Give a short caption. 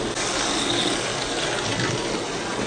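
Faller AMS slot cars' small electric motors whirring as the cars run along the plastic track, swelling at times as a car passes close.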